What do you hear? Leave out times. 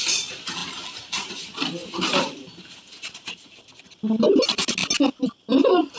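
Metal spoons scraping and scooping juicy watermelon flesh out of the rind, along with wet eating sounds.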